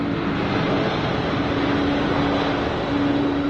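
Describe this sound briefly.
Boeing 747-400's four jet engines at take-off thrust as the airliner rolls down the runway and lifts off. The engine noise is loud and steady throughout, with a steady low tone running beneath it.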